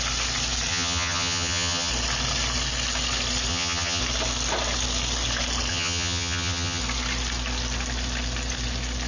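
Hot oil sizzling and bubbling around battered chicken wings deep-frying in a cast-iron pan. The sizzle slowly fades over the seconds.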